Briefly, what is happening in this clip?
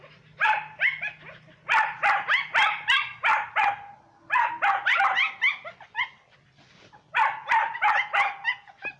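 Hunting dogs yelping and barking in repeated bursts of rapid, high-pitched calls while they chase a wild cat.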